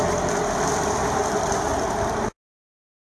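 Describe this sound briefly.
Holder A55 tractor's diesel engine running steadily under load while driving a Röll double-rotor mulcher through grass.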